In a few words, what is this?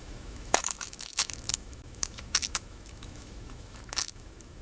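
crinkling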